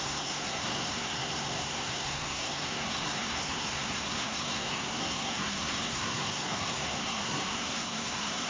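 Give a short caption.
Large vertical band sawmill running steadily: a constant mechanical drone with hiss that does not change in pitch or level.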